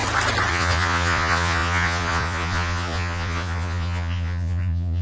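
Audience applauding, the clapping dying away near the end, over a steady low hum.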